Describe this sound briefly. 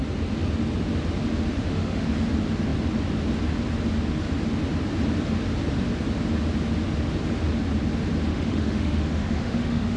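Passenger ferry under way: a steady low engine rumble mixed with wind and rushing water on the open deck.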